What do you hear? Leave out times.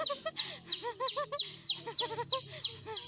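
Backyard flock of hens and ducks calling around a feeding bowl.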